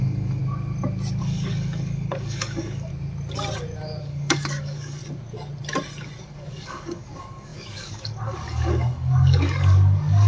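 Long steel spatula stirring thick halbai batter in a steel kadai: soft sloshing of the batter, with a few sharp clinks of the spatula against the pan.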